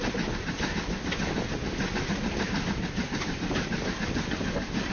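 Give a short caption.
Passenger train running along the line, heard from a carriage window.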